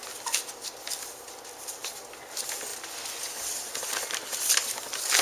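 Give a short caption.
Newspaper rustling and crinkling under a Scottish terrier puppy's scrabbling paws.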